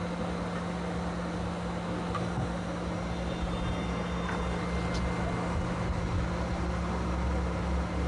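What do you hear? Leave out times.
Steady low hum with an even rushing noise, typical of fan-driven repair bench equipment running.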